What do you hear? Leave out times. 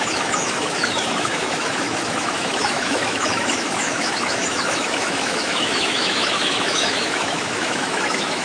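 Rocky mountain stream rushing steadily over stones, an even, unbroken water noise.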